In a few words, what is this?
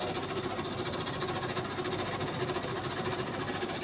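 tow truck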